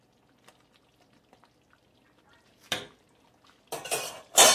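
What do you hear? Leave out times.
A metal ladle stirring in a pot of simmering chicken adobo, with a few light clicks.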